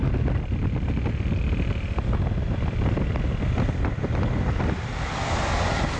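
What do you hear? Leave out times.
Heavy trucks running past on a highway, a loud steady low rumble of engines and tyres with wind buffeting the microphone.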